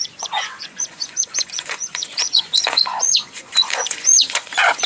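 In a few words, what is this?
chicken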